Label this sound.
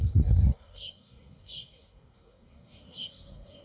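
birds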